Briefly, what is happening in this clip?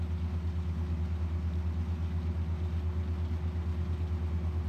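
Case IH sugarcane harvester and the tractor hauling the cane wagon beside it, their diesel engines running steadily under load with a deep hum and a steady rush of noise as the harvester chops cane and blows it out of its elevator.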